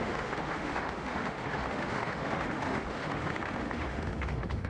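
Crowd applauding, a dense patter of many hands clapping that thins to a few last claps near the end.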